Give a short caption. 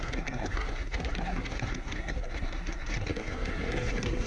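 Traxxas Stampede RC monster truck driving fast over gravel, heard from a camera mounted on the truck: a loud, steady rush of tyres on stones and drive noise.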